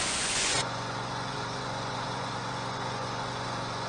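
A burst of loud TV-static hiss that cuts off a little under a second in. It gives way to a steady mechanical drone with a strong low hum: the hydraulic power unit running to drive the rebuilt Bloom 1000 series hydraulic winch.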